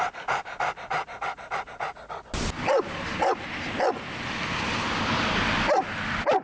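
A dog panting quickly, about five breaths a second, then a yellow Labrador retriever barking five short barks over a rising hiss. The sound cuts off suddenly near the end.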